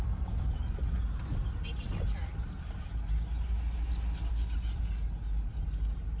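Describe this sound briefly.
Low, steady rumble of a car rolling slowly, heard from inside the cabin.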